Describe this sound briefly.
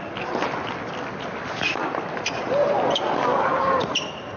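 Tennis ball struck back and forth in a long rally on a hard court.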